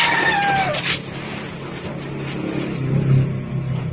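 A drawn-out animal call lasting about a second at the start, level and then falling in pitch. A sharp knock comes near the end, over a steady low hum.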